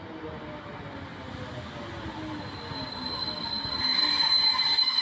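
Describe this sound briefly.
Electric suburban train pulling into a station: its running whine falls in pitch as it slows.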